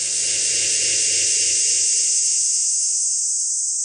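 A loud, steady, high-pitched hiss with a faint low hum beneath it. It swells in just before and cuts off abruptly just after the picture changes.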